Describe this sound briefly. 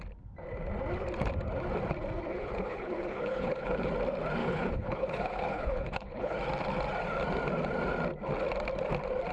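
Axial SCX10 II RC crawler's electric motor and geared drivetrain whining steadily as the truck drives through snow, heard close up from a camera mounted on the truck.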